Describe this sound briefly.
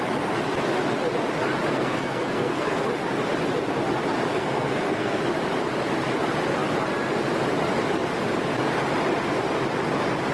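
Stream waterfall cascading down a narrow rock chute: a steady rushing of white water.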